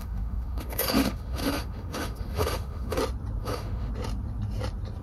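Close-up crunching and chewing of a crispy fried crab rangoon, in short crisp bites about two a second.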